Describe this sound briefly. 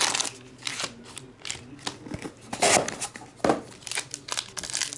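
Foil trading-card packs crinkling and being torn open by hand, in a run of irregular crackles and rips, along with a cardboard box being opened.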